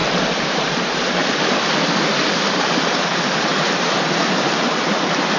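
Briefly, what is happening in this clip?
Fast-flowing creek, swollen with snowmelt and rain, rushing steadily.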